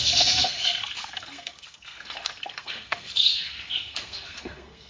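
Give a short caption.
Soaked split moong dal being rubbed and rinsed by hand in a steel sieve dipped in a tub of water: faint sloshing, trickling and small drips as the husks are washed off.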